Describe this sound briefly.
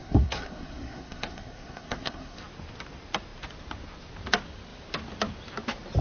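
Footsteps on a forest trail: irregular light crunches and clicks.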